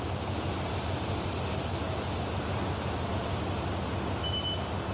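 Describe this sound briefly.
Steady mechanical hum under a broad hiss.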